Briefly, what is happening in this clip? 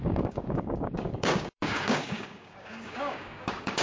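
Rifle shots on a firing range: a string of sharp reports with echo, unevenly spaced, some loud and close, others fainter from neighbouring lanes.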